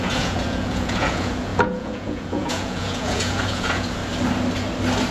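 Metal clanking and scraping as workers handle tools and parts on a scrap shear, with one sharp metallic clank a little under two seconds in that rings briefly. A steady machine hum runs underneath.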